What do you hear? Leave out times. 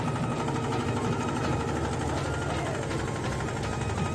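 Single-cylinder diesel engine of a walk-behind power tiller running steadily under load with a rapid chugging beat, as it ploughs wet paddy-field mud.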